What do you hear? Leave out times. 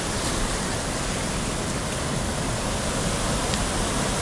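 Steady rush of seawater washing in and out among shoreline rocks.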